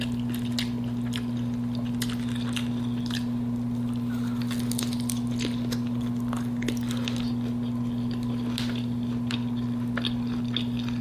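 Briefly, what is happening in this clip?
Close-miked chewing of a meal, with small crunchy mouth clicks at irregular intervals over a steady low hum.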